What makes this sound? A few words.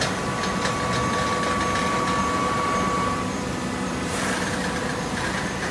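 baler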